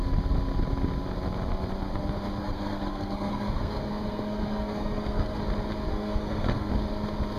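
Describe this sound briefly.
Yamaha WaveRunner personal watercraft running at speed: a steady engine drone over the rush of water and spray from its jet wake.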